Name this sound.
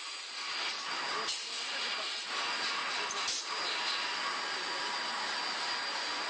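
blow moulding machine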